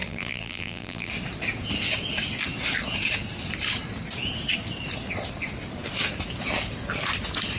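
A steady, high-pitched chorus of chirring insects, with scattered short rustles and snaps of leaves and stems as chili plants are handled during picking.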